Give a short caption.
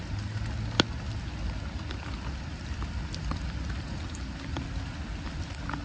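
Rain falling on a pond's surface: a steady hiss with many separate drops ticking close by, over a low rumble.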